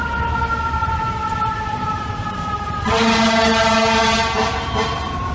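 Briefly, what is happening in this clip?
Fire engine siren and air horns: one siren winds up.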